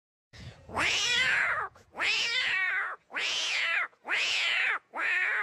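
A boy imitating fighting cats with his voice: five loud, drawn-out yowls in a row, each rising then falling in pitch with a wavering quiver.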